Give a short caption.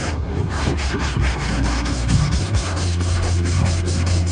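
Flat body file being stroked across the bare steel quarter panel of a 1972 Holden Torana GTR XU1.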